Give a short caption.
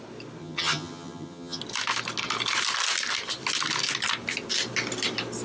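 Kitchen handling sounds: a plastic bag of flour rustling as it is shaken over a glass mixing bowl, with scattered clinks and knocks of dishes.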